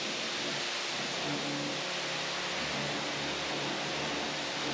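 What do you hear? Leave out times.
Stihl pressure washer running steadily, its motor humming under the hiss of the high-pressure water jet hitting concrete walls and a slatted floor.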